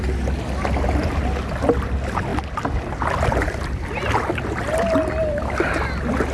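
Water splashing and sloshing as people wade through waist-deep seawater, irregular splashes over a steady low rumble.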